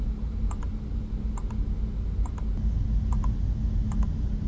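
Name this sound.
computer mouse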